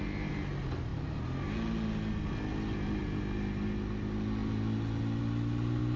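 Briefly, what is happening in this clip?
Brixton motorcycle engine running under way.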